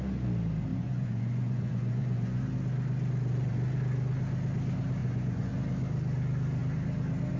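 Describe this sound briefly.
Datsun 280Z engine running loud through a freshly welded straight-pipe exhaust with a small resonator, mostly at a steady idle.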